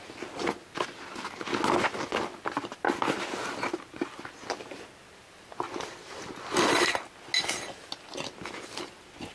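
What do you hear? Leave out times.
Handling noise from a canvas gas mask carrier bag and a rubber gas mask: irregular rustling, scraping and small clicks and knocks as the bag is opened and the mask is taken out and set down.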